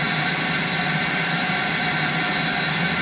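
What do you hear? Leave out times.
Shop vacuum running steadily, its hose sucking dirt and debris out of a sliding glass door's aluminum bottom track.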